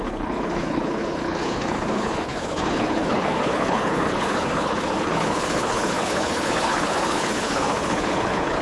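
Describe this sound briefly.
Cogwheel (rack) train running downhill: a steady, loud drone of its motors and the cog gear meshing with the rack rail, mixed with wheel-on-rail noise.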